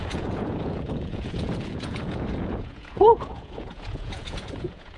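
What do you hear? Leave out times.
Mountain bike rolling fast down a dirt singletrack.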